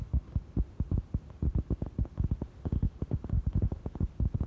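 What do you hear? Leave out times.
Wind buffeting the phone's microphone: a low, choppy rumble of irregular gusts that covers the sound of the track.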